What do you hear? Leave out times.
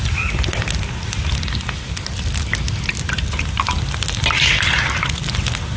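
Pakoras deep-frying in hot oil in a wide karahi over a wood fire: steady sizzling with many small crackles, and a metal skimmer stirring through the oil now and then. Birds call a few times.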